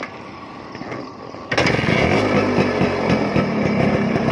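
Suzuki Max 100's two-stroke single-cylinder engine with an expansion-chamber exhaust, fairly quiet at first, then suddenly loud under throttle a little under two seconds in, with a rapid crackling edge as the motorcycle pulls away.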